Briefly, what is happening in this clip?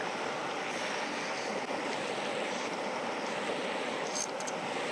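Shallow mountain stream rushing steadily over stones and gravel riffles.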